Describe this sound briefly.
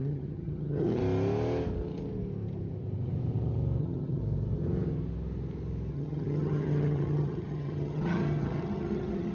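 Modified V8 pickup engines with cammed exhausts revving and accelerating hard. The engine note climbs and drops several times.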